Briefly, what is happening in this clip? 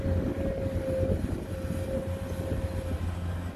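Komatsu PC210 hydraulic excavator's diesel engine running steadily with a hydraulic whine, its note swelling and easing as it digs and swings. Scattered clanks come from the bucket and earth.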